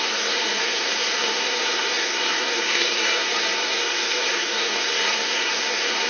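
Tractor engine running steadily under load while pulling a tine cultivator, heard faintly as a steady hum of several even tones.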